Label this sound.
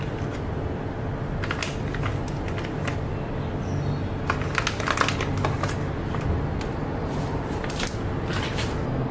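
cutting board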